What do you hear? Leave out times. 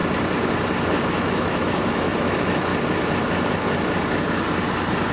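Cabin noise of a LiAZ-5292.22 city bus underway: its diesel engine and drivetrain run with a steady hum under the road and rattle noise.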